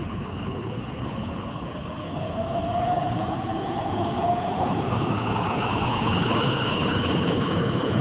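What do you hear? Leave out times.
Bombardier Talent 2 (class 1442) electric multiple unit pulling away and passing.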